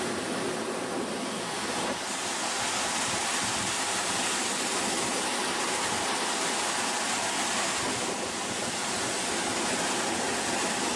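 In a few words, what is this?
ocean surf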